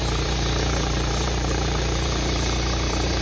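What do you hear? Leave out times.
Woodmizer LT15 Start portable band sawmill running steadily, its band blade sawing through a Douglas fir log. The sound shifts abruptly several times.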